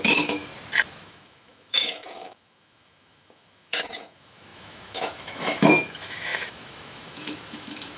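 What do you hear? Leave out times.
Glass jars set down on a wooden worktop and small die-cast metal and plastic toy-car parts dropped into them: a dozen or so separate clinks and knocks, each with a brief ring.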